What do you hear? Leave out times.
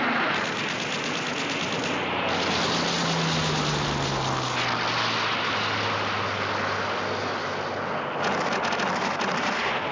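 Propeller warplane engines drone through a dense din of gunfire.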